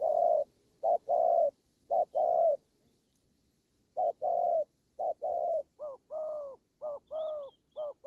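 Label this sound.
dove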